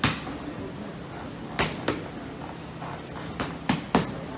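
Boxing gloves smacking a trainer's pads in quick combinations: one sharp hit, a pair about two seconds in, then a fast run of three near the end.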